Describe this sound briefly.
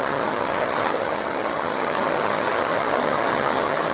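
Fast-flowing mountain river rushing over rocks and through rapids: a steady, unbroken rush of water.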